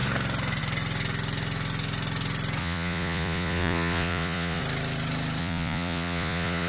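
Honda GX200 single-cylinder engine on a water pump running steadily just after being pull-started, on choke with the throttle backed off a bit. Its note shifts and settles about three and a half seconds in. It now runs after a blocked in-tank fuel filter, the cause of its stalling under load, was replaced.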